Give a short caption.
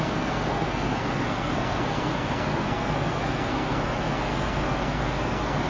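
Steady, loud rushing noise with a low hum beneath it, unchanging throughout: the running machinery of a dyno room.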